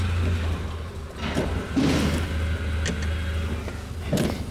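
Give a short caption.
Amphicar's rear-mounted 1147 cc Triumph Herald four-cylinder engine running at a steady low idle, with a few short knocks over it.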